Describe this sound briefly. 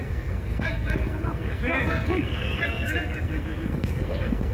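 Distant shouts and calls from footballers across the pitch, faint and scattered, over a steady low rumble.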